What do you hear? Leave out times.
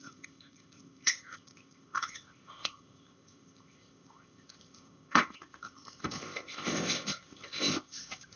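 Tiny stainless-steel toy pots and pans clinking and tapping as they are handled and set down on a wooden table. Scattered light clicks.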